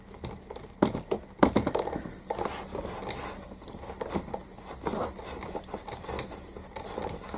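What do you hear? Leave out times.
Pin vise with a tiny drill bit boring a pilot hole by hand through the plastic rear light housing of a 1/16 Heng Long RC truck.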